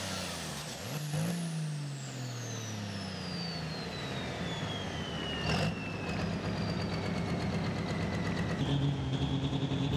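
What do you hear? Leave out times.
Modified Ford pulling tractor's diesel engine at full power under load. Its pitch climbs and holds high with a high whistle over it.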